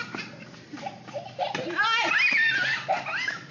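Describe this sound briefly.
A toddler and a woman laughing and squealing without clear words.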